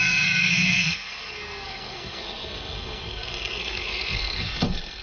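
Angle grinder running loud and steady while grinding an aluminium moped crankcase half, then dropping away about a second in and spinning down. A single sharp click comes near the end.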